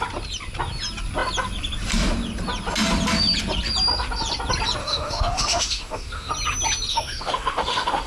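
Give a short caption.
Caged chickens clucking and calling throughout.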